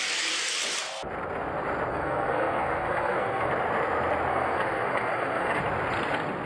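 Die-cast Hot Wheels toy cars rolling down a six-lane orange plastic drag-race track: a brief high hiss, then from about a second in a loud, steady rolling noise of the wheels on the plastic lanes.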